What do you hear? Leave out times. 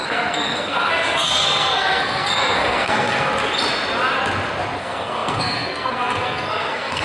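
Basketball game in a large, echoing gymnasium: the ball bouncing on the hardwood floor amid crowd voices and shouts.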